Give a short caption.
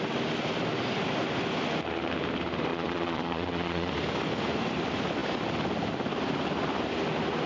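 Sikorsky UH-60 Black Hawk helicopters running loud and steady as they lift off and hover low, the twin turboshaft engines' whine blended with the rotor blades' noise.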